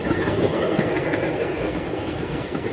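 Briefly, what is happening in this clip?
A Class 66 diesel freight locomotive (EMD two-stroke V12) approaches and passes.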